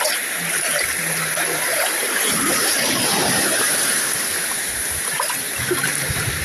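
Small wave washing in over the shallows and around a bare foot, a rush of foaming water that swells to a peak about halfway through and then fades into the steady wash of the surf.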